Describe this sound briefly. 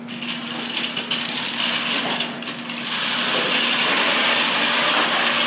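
FRC competition robot driving across carpet, its drivetrain running loudly and its aluminium frame clattering as it shoves a large ball.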